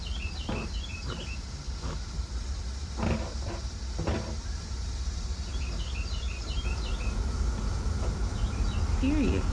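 Outdoor background: birds chirping in short clusters of high twitters over a steady hiss and low rumble, with a few soft knocks in the first half. A short hummed note from a woman's voice near the end.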